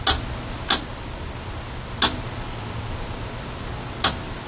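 Rotary step-switch detents of the Leader LBO-508A oscilloscope's VOLTS/CM selector clicking as the knob is turned a step at a time: four sharp clicks at uneven intervals, over a faint steady low hum.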